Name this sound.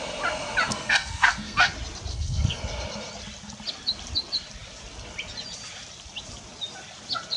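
wild turkey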